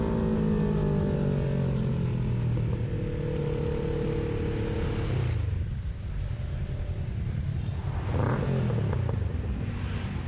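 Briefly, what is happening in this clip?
Kawasaki Ninja 650 parallel-twin engine, freshly flash-tuned and fitted with a Two Brothers aftermarket exhaust, accelerating and shifting up, its revs rising and falling again and again.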